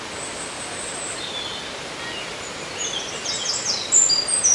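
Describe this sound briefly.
Steady rush of water from a waterfall and its rocky cascade.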